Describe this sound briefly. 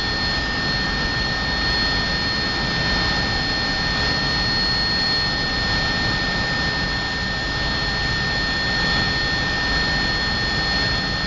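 Cabin noise inside an Agusta A109BA helicopter in flight: its twin turboshaft engines and rotor running steadily, a constant low rumble under a broad hiss, with a steady high whine.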